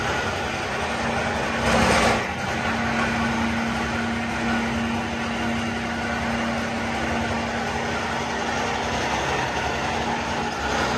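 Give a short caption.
Steady hum and noise of factory machinery running.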